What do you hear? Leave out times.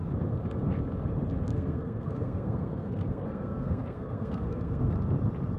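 Indistinct background voices over a low, fluctuating rumble, with a faint steady high tone and a few scattered clicks.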